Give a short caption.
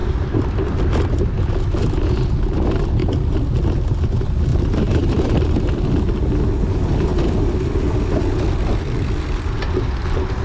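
Wind buffeting the microphone of a camera carried by a racing cyclist, with a steady low rush and frequent small clicks and rattles from the bicycle over rough ground.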